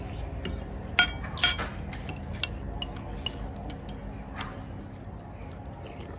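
Metal spoon clinking and scraping against a ceramic bowl while eating, with two sharper ringing clinks about one and one and a half seconds in and lighter taps scattered through the rest.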